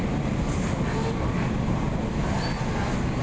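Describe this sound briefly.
Interior running noise of an MTR Tung Chung Line K-Train car under way: a steady rumble of wheels rolling on the track, with a few faint clicks.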